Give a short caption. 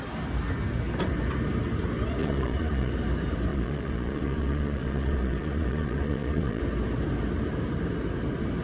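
M7 electric multiple-unit commuter train moving alongside the station platform: a steady, loud rumble of steel wheels on the rails.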